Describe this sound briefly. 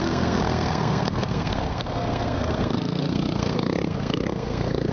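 Predator 212cc single-cylinder mini bike engine running hard under racing load, its pitch rising and falling again and again as the throttle is opened and backed off.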